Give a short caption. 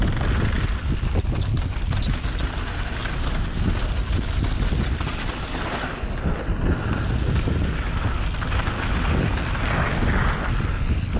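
Wind rushing over the camera microphone of a downhill mountain bike at speed, with tyres crunching over dirt and gravel and the bike rattling and knocking over the bumps.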